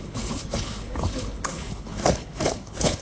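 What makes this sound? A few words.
cooking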